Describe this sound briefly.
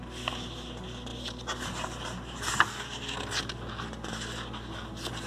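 Paper pages of a thick book being turned and leafed through: rustling and flapping in irregular bursts, with a few sharp flicks.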